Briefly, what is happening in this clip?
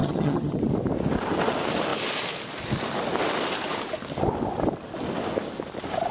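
Wind rushing over the camcorder's microphone while skiing downhill, mixed with skis hissing through loose snow; the rush swells and eases from moment to moment.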